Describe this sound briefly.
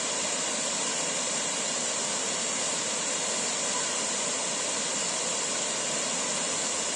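Small waterfall: stream water pouring steadily over low rock ledges into a pool, a constant even rush of water.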